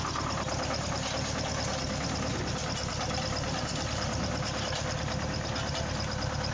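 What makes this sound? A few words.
tractor engine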